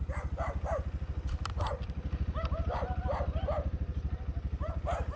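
Suzuki GZ150 single-cylinder four-stroke motorcycle engine running steadily, with a dog barking repeatedly over it.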